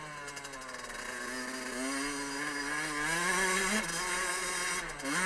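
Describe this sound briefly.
Fantic 50 Scuderia's 50cc two-stroke enduro engine revving up and down again and again under the rider's throttle on a rough trail.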